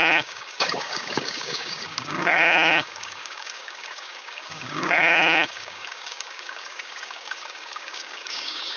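A sheep bleating three times, each call about half a second long with a wavering pitch, over a steady trickle of water. Near the end, a bird chirps.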